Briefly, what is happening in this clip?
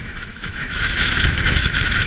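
Strong gusting wind buffeting the microphone of a camera on a mountain bike riding into a headwind: an uneven low rumble throughout.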